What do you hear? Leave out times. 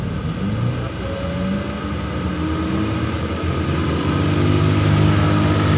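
Diesel engine of a loaded dump truck labouring up a steep grade, growing louder as it approaches.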